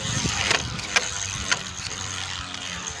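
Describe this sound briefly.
Two Beyblade spinning tops whirring and grinding on a plastic stadium floor, with sharp clicks as they strike each other and the walls. The whirring gradually gets quieter as they slow.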